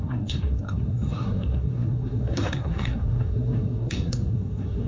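Close-up chewing of mouthfuls of vegetables and rice, with scattered light clicks and crackles, over a steady low hum.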